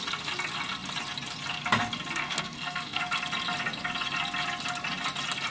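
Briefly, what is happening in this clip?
Oil sizzling and hissing in a frying pan over a gas burner.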